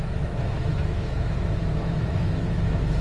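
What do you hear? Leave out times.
Interior running noise of a Bombardier C801 (Innovia APM 100) rubber-tyred people-mover car travelling along its guideway: a steady low rumble with a constant tone.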